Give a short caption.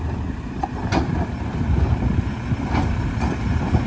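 McNeilus rear-loader garbage truck running steadily, with repeated knocks and bangs as plastic recycling carts are dumped into the rear hopper.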